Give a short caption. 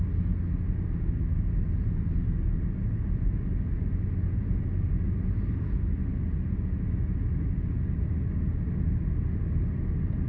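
Car driving along a highway, heard from inside the cabin: a steady low rumble of road and vehicle noise.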